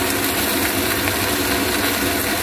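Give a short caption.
Steady kitchen cooking noise: a constant hiss with a hum under it as food simmers in a clay pot on a gas stove, and a metal spoon clinking against the pot a few times.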